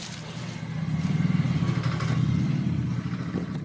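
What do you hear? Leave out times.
Plastic wrapping on a boxed smartphone being cut with a thin knife and torn off, crinkling and rustling.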